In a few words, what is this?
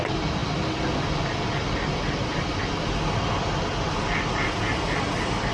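ambience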